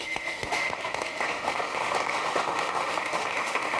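An audience applauding: a few separate claps at first, quickly filling into steady applause.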